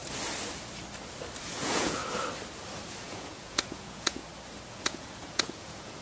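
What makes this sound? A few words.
trackpad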